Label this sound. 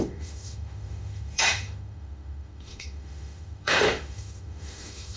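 steel dishes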